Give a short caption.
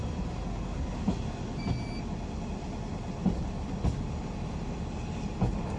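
Asa Kaigan Railway DMV, a dual-mode road/rail minibus, running on rails, heard from inside the cabin.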